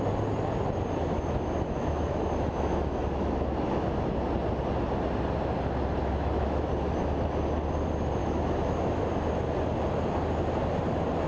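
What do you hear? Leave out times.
A car driving at an even pace: a steady low engine drone under road and wind rumble, with no sharp changes in level.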